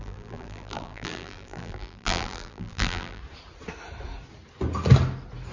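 A handful of short knocks and bumps, the loudest about five seconds in.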